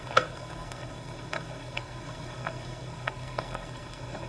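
Water poured from a metal cup into a pouch of freeze-dried chicken and rice, heard as faint scattered trickling and crackling as the dry food takes up the water. One sharper click comes about half a second in.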